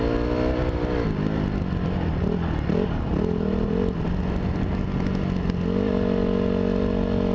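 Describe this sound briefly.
2005 Honda CRF250R's four-stroke single-cylinder engine under way on a rough dirt trail.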